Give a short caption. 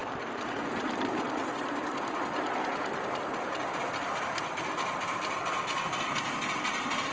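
7¼-inch gauge live steam locomotive running steadily along the track, heard from just behind its cab: a fast, continuous chuffing mixed with wheel and rail noise, at an even level throughout.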